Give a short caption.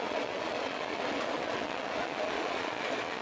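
Freight train passing at speed.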